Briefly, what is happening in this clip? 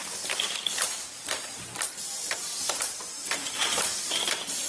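Fully automatic four-colour pad printing machine running, printing plastic caps.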